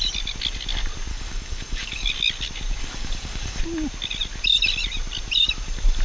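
Seabirds calling in short bursts of high chirps, several times, over a steady low rumble.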